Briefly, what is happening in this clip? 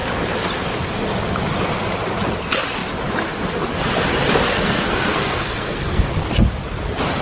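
Water hissing and rushing along the hull of a sailboat under sail.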